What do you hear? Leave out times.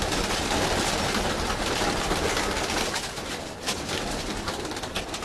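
Domestic pigeons cooing.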